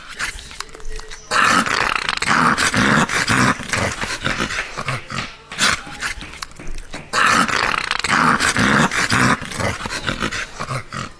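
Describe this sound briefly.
English cocker spaniel growling.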